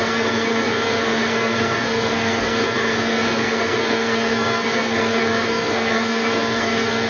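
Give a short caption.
CDC 9-track tape drive running with its rebuilt air pump on: a steady whir of moving air with a constant low hum.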